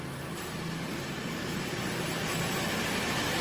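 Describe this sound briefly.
East Midlands Railway Class 222 Meridian diesel multiple unit pulling out and passing close by. Its underfloor diesel engines run under power as the coaches roll past, and the sound grows steadily louder.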